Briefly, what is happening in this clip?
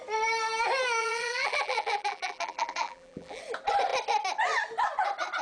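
Laughter, much of it a young child's high-pitched giggling in quick pulses.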